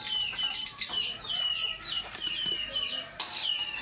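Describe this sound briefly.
Chickens.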